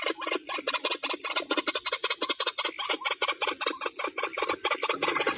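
White-breasted waterhen (ruak-ruak) calling, a fast, even run of harsh croaking notes at about nine a second. Just before the end comes a loud rustle of leaves and stems being pushed through.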